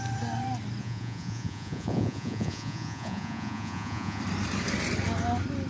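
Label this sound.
motorcycle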